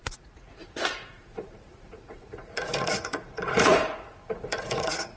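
Metal parts of a benchtop drill press being handled: a few light clicks and knocks, then one sharp, loud metallic clunk about three and a half seconds in, followed by a little rattling.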